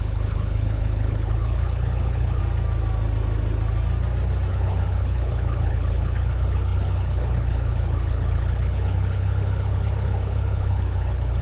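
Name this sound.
tractor engine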